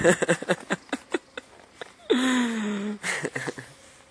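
Knocks and rustles of a phone being handled close to its microphone, then one drawn-out wordless vocal sound falling in pitch about two seconds in.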